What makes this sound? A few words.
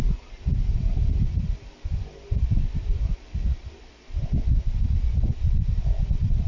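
touchscreen tapping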